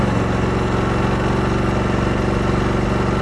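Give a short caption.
Honda Africa Twin 1100's parallel-twin engine running steadily and fairly low.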